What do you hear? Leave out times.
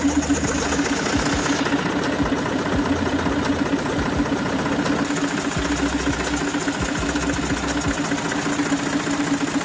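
Torpedo Deutz 45 06 tractor's air-cooled Deutz diesel engine idling steadily just after starting. It drives the hydraulic pump, which is pushing oil out of an opened line into a bucket.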